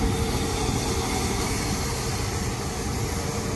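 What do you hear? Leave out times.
Steady mechanical rumble of engines running, with a constant droning hum and no distinct events.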